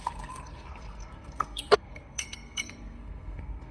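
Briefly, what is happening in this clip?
Clinks of a glass straw against a ceramic mug.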